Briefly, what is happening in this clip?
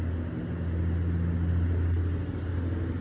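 Steady low mechanical hum with no speech.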